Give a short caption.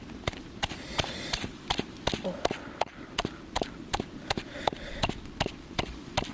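Wooden pestle pounding chilies, garlic and coarse salt in a clay mortar.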